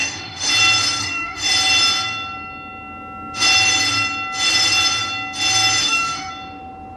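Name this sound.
fire alarm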